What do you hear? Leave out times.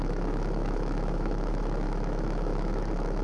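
Motorcycle engine running under way, with heavy wind noise on a microphone mounted low by the front wheel.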